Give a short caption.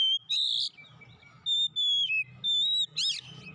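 Oriental magpie-robin (kacer) singing.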